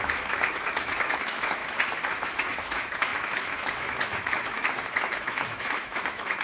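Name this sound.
applause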